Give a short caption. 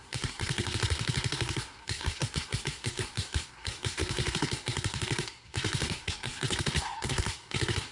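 Paintball markers firing rapid strings of shots, a fast rattle of sharp pops in bursts with short pauses between them.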